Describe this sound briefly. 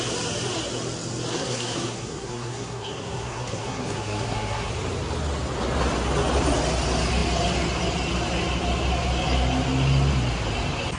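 Street traffic.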